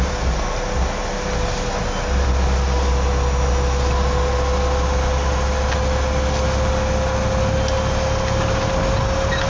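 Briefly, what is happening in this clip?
Converted electric pickup truck driving, heard from inside the cab: a steady low road-and-wind rumble with a single thin whine from the 27-horsepower DC motor drivetrain.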